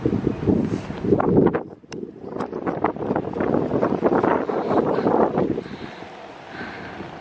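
Wind buffeting the camera's microphone in uneven gusts. There is a brief lull about one and a half seconds in, and the gusts ease off near the end.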